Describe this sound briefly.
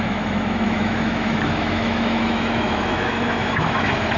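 JCB JS140 tracked excavator's diesel engine running steadily, a constant hum.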